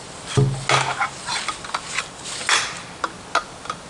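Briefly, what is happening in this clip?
Clinks and knocks of a tipi's metal centre pole being handled and taken apart.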